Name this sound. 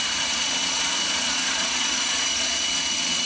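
drill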